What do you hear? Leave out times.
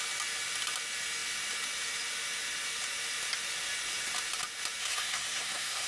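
Scattered clicks and light rattles of a wiring harness and plastic panel parts being handled, over a steady background hiss.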